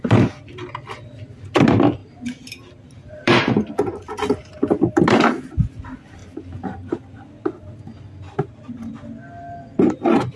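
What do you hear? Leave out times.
Small plastic items (a bottle cap, a lid, a spoon, a tube) knocking and rattling against each other and the cardboard of a box as a baby monkey handles them: irregular sharp knocks, a few of them loud.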